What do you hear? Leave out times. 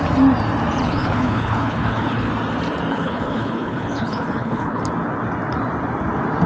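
Road traffic.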